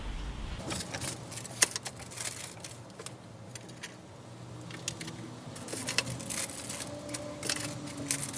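Small metal assembly hardware (screws, bolts and fittings in plastic bags) being handled, giving scattered light metallic clinks and rattles in short irregular clusters.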